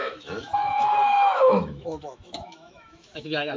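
Cattle lowing: one long call about half a second in, held steady and falling in pitch at its end.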